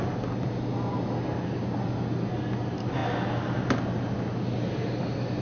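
Tomato sorter-sizer machinery running with a steady low hum. Three sharp clicks come through, near the start, about three and a half seconds in, and near the end, as its plastic cup flaps are handled.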